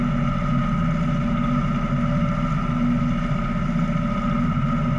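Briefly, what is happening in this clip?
Small motor craft's engine running at a steady cruising speed, a constant drone with a steady higher whine over it and no change in pitch.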